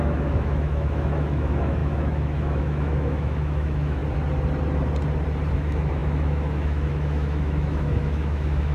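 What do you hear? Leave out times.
A steady, loud, low mechanical drone.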